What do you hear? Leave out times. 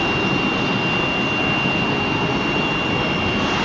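Steady factory machinery noise around a powered roller conveyor line: an even rushing hiss with a thin, steady high whine running through it.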